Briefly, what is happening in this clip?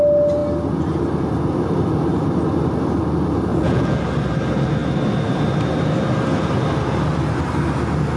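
Steady in-cabin noise of an Airbus A220-300 on approach: the drone of its Pratt & Whitney geared turbofan engines and the airflow.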